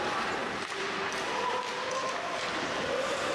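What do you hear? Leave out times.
Ice hockey game sound in the rink.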